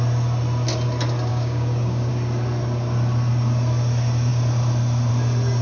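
Dake Parma 14-inch metal-cutting vertical band saw running at its slow speed, with the electric motor driving through a V-belt, three-step pulley and gearbox; a steady low hum. Two brief clicks sound about half a second in.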